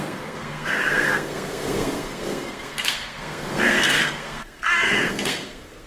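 Three harsh crow-like caws, each about half a second long, with short breathy whooshing puffs between them.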